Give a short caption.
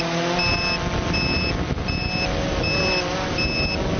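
DJI Phantom FC40 quadcopter's four electric motors and propellers buzzing in flight, heard from the onboard camera, their pitch wavering as the drone slows and descends. A faint, fast, even beeping and a steady high whine run underneath.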